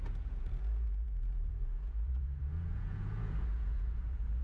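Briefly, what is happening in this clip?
Car engine and road noise heard from inside the car: a steady low rumble while it rolls and waits.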